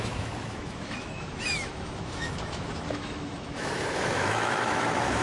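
A car driving up, its sound swelling about three and a half seconds in and easing off toward the end. A bird chirps a few times about one and a half seconds in.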